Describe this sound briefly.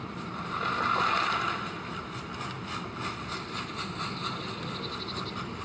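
Acer One 14 Z2-485 laptop's built-in speakers playing a video's soundtrack in a speaker test.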